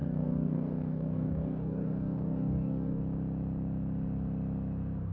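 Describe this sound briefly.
Royal Enfield Super Meteor 650's parallel-twin engine through a Rhino Racing V2 aftermarket exhaust fitted with dB killers, heard raw from the rider's seat while cruising.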